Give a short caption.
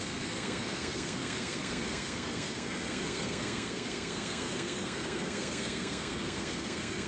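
Covered hopper cars of a sand train rolling past, a steady wheel-on-rail noise that holds even throughout.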